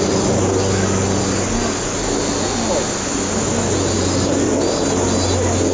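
Steady, high-pitched drone of insects calling, with faint voices of people talking in the background and a low steady hum.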